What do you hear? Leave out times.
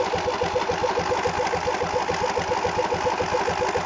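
Electric starter cranking a Briggs & Stratton Intek I/C 20 HP V-twin engine.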